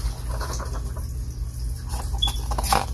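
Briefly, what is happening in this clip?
Paper pages of a paperback coloring book being handled and turned by hand.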